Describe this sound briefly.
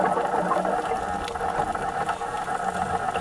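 Underwater ambience: a steady muffled hum of water with several louder gushing, bubbling swells.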